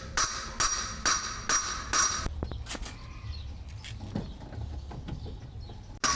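Hammer blows on the rear wheel and axle end of a VW Kombi: six ringing metal strikes about two a second, then a quiet pause, then two more near the end. The blows seat the wheel firmly as a makeshift repair after the axle nut worked loose and the wheel came off.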